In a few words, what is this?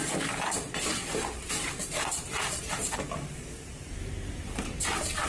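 stirring spoon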